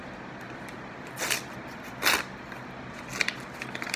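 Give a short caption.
A paper envelope being torn open.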